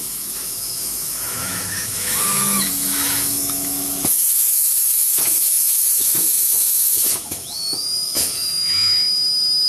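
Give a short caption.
Automated wire-processing machinery running, with pneumatic cylinders and valves clicking and clacking throughout.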